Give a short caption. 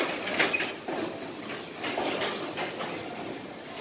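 Draft horse team pulling a wagon past close by: harness and wagon hardware rattling and jingling, wheels rolling, and hoofbeats muffled by sand.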